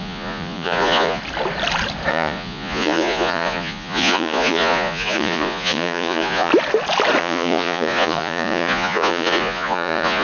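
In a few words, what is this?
water splash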